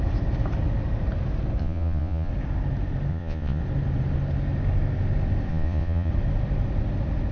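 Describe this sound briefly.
Steady low rumble of a moving car's engine and tyres on a wet road, heard from inside the cabin.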